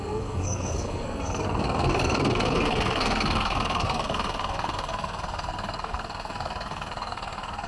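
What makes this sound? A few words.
bus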